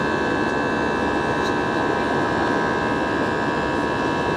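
Steady cabin noise of a jet airliner climbing after takeoff, heard inside the cabin: a constant rush of engines and airflow with a few steady tones running through it.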